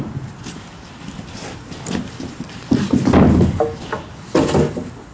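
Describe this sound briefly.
Wooden knocks of lumber being set down and shifted on a plywood deck.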